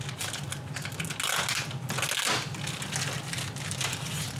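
Clear plastic packaging sleeve crinkling in two short rustles less than a second apart, as it is handled to get the glare shields out. A low steady hum runs underneath.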